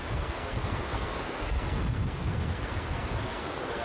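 Muddy floodwater rushing across a flooded wash, a steady broad rushing noise, with wind buffeting the microphone as a low rumble in the middle.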